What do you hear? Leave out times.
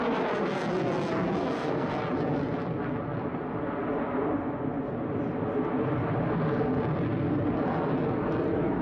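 Eurofighter Typhoon's twin EJ200 turbofan engines: loud, continuous jet noise whose pitch keeps sweeping up and down as the fighter manoeuvres overhead.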